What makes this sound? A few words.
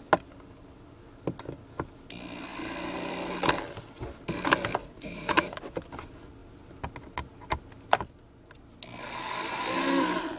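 drill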